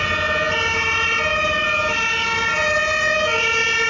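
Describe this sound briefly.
German two-tone emergency-vehicle sirens (Martinshorn) sounding continuously, stepping evenly between a high and a low tone. More than one horn is sounding at once, out of step with each other, over a low vehicle rumble.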